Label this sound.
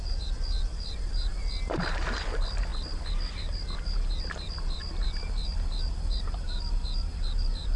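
insect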